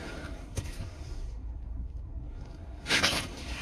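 Low, steady background rumble, with a short burst of hiss about three seconds in.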